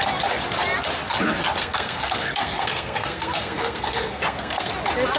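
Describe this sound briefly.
Shod hooves of two police horses clip-clopping at a walk on hard paving, in an irregular run of sharp knocks.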